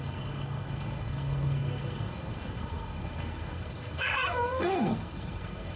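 Domestic cat meowing about halfway through: two quick calls run together, the second sliding down in pitch.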